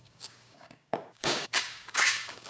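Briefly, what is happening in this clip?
Close-miked kitchen prep: a chef's knife slicing through an onion onto a wooden cutting board, among many short knocks, clicks and scrapes of food and utensils.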